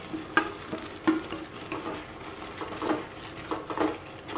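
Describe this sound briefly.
Wooden spatula stirring grated coconut into sticky jaggery-cooked jackfruit in a nonstick pan on the stove, with irregular scrapes and taps against the pan.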